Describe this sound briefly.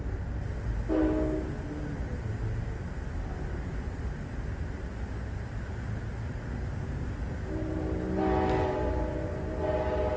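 Sounder commuter train's horn sounding.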